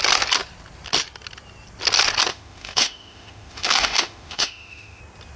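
Nerf Mega blaster primed and fired three times in a row: each time a short rasping stroke of the priming action, then a sharp snap of the shot about half a second later. A faint, slightly falling high whistle follows the last two shots, the Mega darts whistling in flight.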